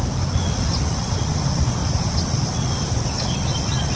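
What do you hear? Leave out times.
Steady high, pulsing trill of insects, likely crickets, over a low, constant rumble.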